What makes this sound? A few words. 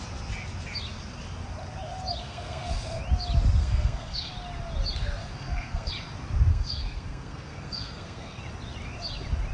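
bird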